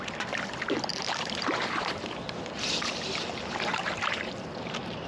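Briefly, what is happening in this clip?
A hooked rainbow trout thrashing at the water surface as it is played in, giving a run of short, irregular splashes.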